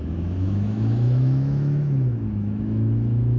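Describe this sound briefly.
Toyota Hilux Rogue's 2.8-litre four-cylinder turbo-diesel accelerating hard from a standstill in a full-throttle 0–100 km/h run.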